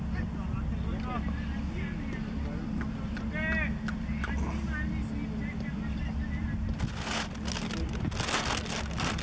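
Outdoor ambience: a steady low rumble with a few faint distant voices calling out. From about seven seconds in comes a rough, uneven crackling hiss.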